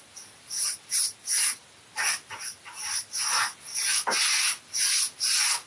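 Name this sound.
paintbrush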